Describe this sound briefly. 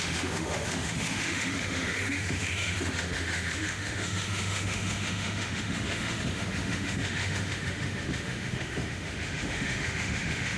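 Passenger train coaches rolling out of a station, their wheels clattering over the rail joints. The clatter gets faster and louder as the train picks up speed.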